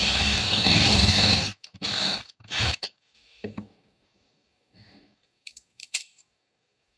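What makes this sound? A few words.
power drill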